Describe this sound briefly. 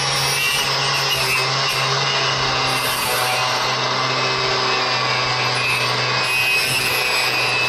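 Corded angle grinder running continuously against the steel hinge area of a car door, grinding away the old hinge barrels and burrs. The disc's whine rises and dips slightly as it is pressed into the metal and eased off.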